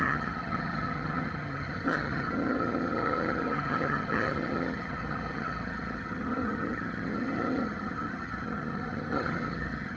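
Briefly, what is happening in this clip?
Honda CRF150R dirt bike's four-stroke single-cylinder engine under riding load.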